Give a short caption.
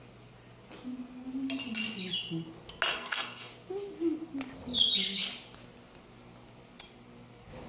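A spoon clinking and scraping against a glass plate as microwaved pouch rice is served, with short rustles of the plastic rice pouch in between.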